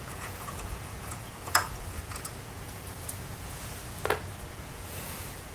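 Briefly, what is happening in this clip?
A thin steel tool clicking and clinking against the front axle fitting of a Honda PCX125 scooter as it is worked at a stuck axle bolt, a handful of sharp metallic clicks spread irregularly over a steady low hum.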